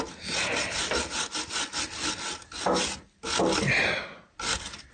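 Stainless steel wire brush scrubbing a crimped electrical cable terminal lug by hand in quick repeated scratchy strokes, with two brief pauses a little past the middle. It is taking decades of corrosion off the terminal to bring it back to bright metal for a better electrical connection.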